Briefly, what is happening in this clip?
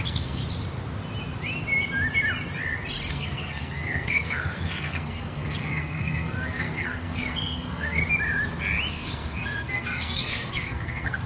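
Several songbirds chirping and singing in a busy chorus, with two rapid high trills, over a faint low steady hum.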